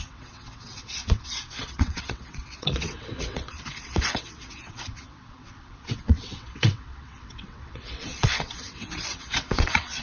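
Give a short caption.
Stack of baseball cards being flipped through by hand: faint, irregular slides and flicks of card stock against card stock.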